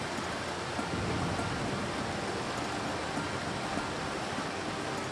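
Waterfall cascading over rocks: a steady, loud rush of falling water.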